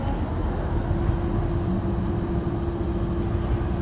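Kone MonoSpace lift running, heard from the landing as a faint steady hum that starts about half a second in, over a low background rumble, while the called car travels to the floor.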